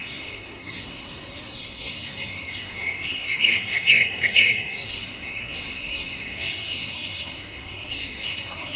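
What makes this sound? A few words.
birds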